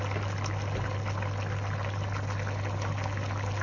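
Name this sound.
boiling pot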